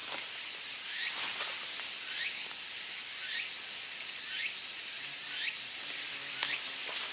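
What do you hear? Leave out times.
Steady high-pitched insect chorus from the pond-side woods.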